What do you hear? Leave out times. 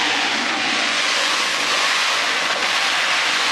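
Scheppach cement mixer turning a perforated stainless-steel washing-machine drum fitted as a sieve, sieving ballast. The stones rattle and grind steadily inside the metal drum.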